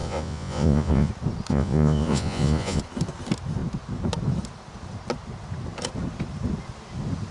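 Uneven low rumbling buffeting on the microphone, with about half a dozen sharp clicks scattered through it.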